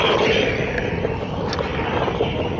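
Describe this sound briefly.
Electric 1:12 RC cars, a Wltoys 12428 buggy with its 540 brushed motor among them, driving fast over dry dirt and stubble.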